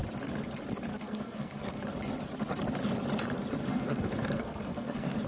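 Dog sled moving along a packed snow trail behind a trotting husky team: a steady rumble of the runners over the snow.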